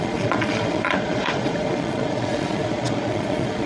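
A few sharp clicks and taps of a AA-size battery being handled in and around a battery holder. The loudest is a double click about a second in, with another about half a second later, over a steady low hum.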